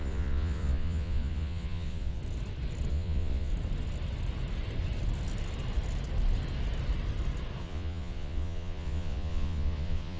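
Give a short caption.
Jet airliner passing by.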